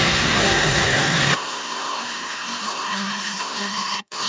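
DeWalt 12V Xtreme brushless cordless hacksaw, a compact reciprocating saw, cutting 1-inch black steel pipe with a metal blade. An even, harsh rasp changes abruptly about one and a half seconds in to a quieter motor whine that wavers up and down as the saw struggles with the steel, its 2 Ah battery probably almost dead. The sound cuts out briefly twice near the end.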